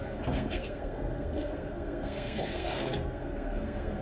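Hands handling black cotton-fleece sweat shorts laid on a desk: a single soft knock about half a second in, then a brief rustling swish of the fabric about two seconds later, over a low steady background hum.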